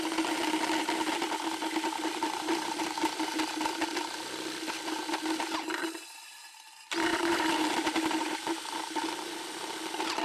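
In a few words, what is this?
drill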